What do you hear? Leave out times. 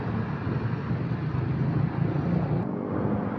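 Road traffic passing close by: motorcycles, cars and a coach bus.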